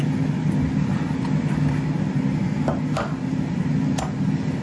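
Air fryer running with a steady low hum, with a few sharp clicks about three and four seconds in as eggs are cracked into ceramic ramekins.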